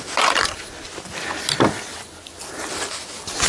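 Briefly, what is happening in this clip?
Handling noise: a scattered series of sharp clicks and clacks, about eight in all.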